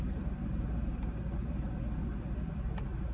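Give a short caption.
Steady low rumble of an idling car with its air conditioning running, heard from inside the cabin.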